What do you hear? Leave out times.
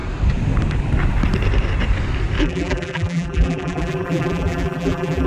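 Seljalandsfoss waterfall's steady rush of falling water, with wind buffeting the microphone.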